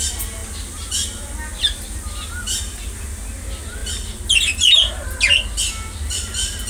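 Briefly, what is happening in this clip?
Budgerigars chirping and chattering: about five loud, sharp calls stand out over a softer warbling chatter.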